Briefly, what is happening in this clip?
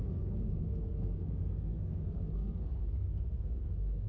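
Cabin noise of an Airbus A320 landing, heard by the wing.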